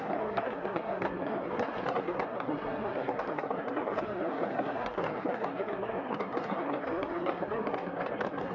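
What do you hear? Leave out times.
A mass of fireworks and firecrackers going off all at once: a continuous, dense crackle of overlapping bangs and pops with no pause.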